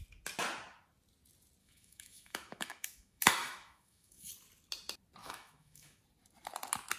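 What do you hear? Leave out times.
Hands handling small plastic containers and sprinkling glitter and beads onto a tray of clay and slime: irregular plastic clicks, taps, rattles and rustles.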